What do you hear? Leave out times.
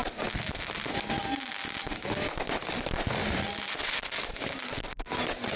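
Aerial firework shells bursting overhead one after another, a dense, continuous run of sharp bangs and crackling.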